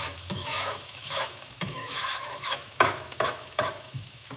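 Sliced onions sizzling in oil in a nonstick frying pan on medium heat while a utensil stirs them, with irregular scrapes and taps of the utensil against the pan.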